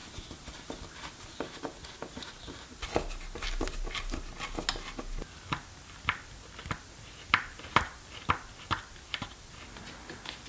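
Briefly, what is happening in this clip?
Hand screwdriver undoing the small screws that hold a turret board to its metal standoffs: a string of light metal clicks and taps.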